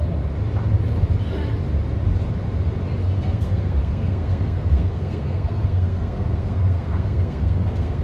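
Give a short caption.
Vallvidrera funicular car running down its track, heard from inside the car.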